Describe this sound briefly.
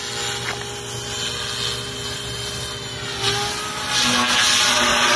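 Electric Goblin 380 RC helicopter in flight.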